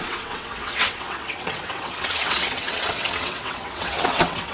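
Water poured from a bowl into a stainless steel pot of dried fish, a steady splashing pour that is fullest in the middle. A few sharp knocks come about a second in and again near the end.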